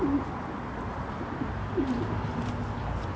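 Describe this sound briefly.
A pigeon cooing in the background.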